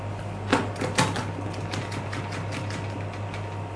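Two light knocks about a second in, then faint scattered small clicks and ticks, over a steady low hum.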